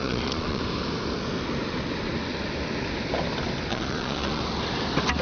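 Steady rush of water spilling over a low concrete dam, with a few short sharp clicks near the end.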